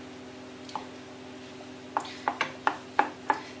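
Wooden spoon stirring thick peanut sauce in a stainless steel saucepan, with several short knocks of the spoon against the pan, mostly in the second half, over a steady low hum.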